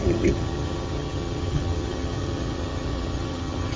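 Steady electrical mains hum on the sound feed, with a brief faint voice about half a second in and a single soft knock near the middle.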